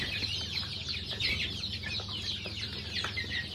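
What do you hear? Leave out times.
A flock of young chickens peeping continuously: a dense, unbroken chorus of high chirps.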